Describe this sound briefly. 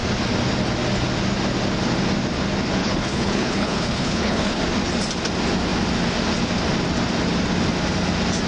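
Steady cabin noise of a Hyundai Universe coach cruising at highway speed: a constant low engine drone under loud road and wind rush.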